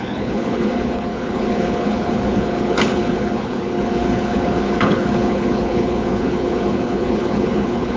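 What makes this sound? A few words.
vacuum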